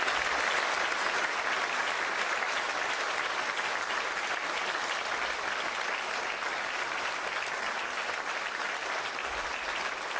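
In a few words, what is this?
audience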